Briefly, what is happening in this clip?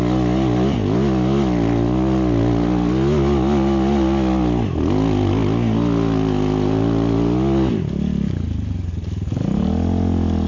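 Chinese-made enduro motorcycle engine revving up and down over and over under load on off-road hill climbs.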